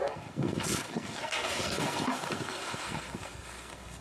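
Scattered light knocks and clatter of a plastic bucket of wet concrete being settled onto the metal pan of a spring dial scale. The noise dies down near the end.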